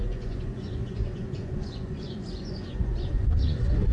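Small birds chirping over and over in short, quick calls. A brief knock comes right at the start, and a low rumble of movement on the microphone grows louder about three seconds in.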